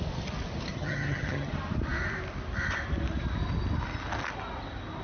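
A crow cawing three times in quick succession, short harsh calls about a second apart, over a steady low rumble on the microphone.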